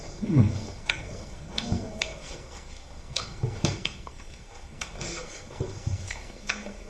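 Mouth sounds of someone licking and sucking spicy chicken-wing sauce off his fingers: repeated wet lip smacks and clicks, with a few short low hums of enjoyment.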